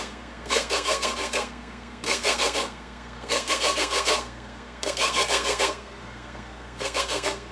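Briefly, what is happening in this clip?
Orange peel being grated on a stainless steel box grater: repeated bursts of quick rasping strokes with short pauses between them, the zest falling into the bowl.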